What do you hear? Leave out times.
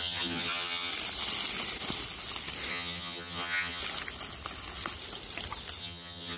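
Dry fallen leaves crunching and rustling under footsteps.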